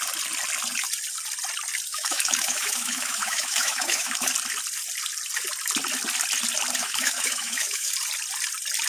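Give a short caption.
Spring water pouring from a bamboo spout and splashing over hands being washed, a steady splashing hiss.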